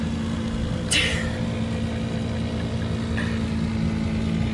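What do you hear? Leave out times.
A 2005 Dodge Ram 2500's 5.9-litre Cummins inline-six turbo-diesel idling steadily, heard from inside the cab.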